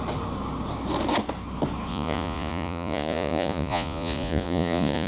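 Hands handling a cardboard box: scraping and rubbing on the cardboard, with several sharp knocks and taps as it is turned over.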